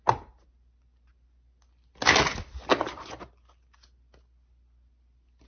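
Tarot deck being handled and shuffled: one sharp card snap just after the start, then about two seconds in a rustling flurry of shuffling that lasts a little over a second.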